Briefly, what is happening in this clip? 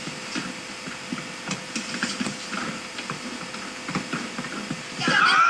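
Film soundtrack heard through a screen's speaker: faint scattered clicks and rustles.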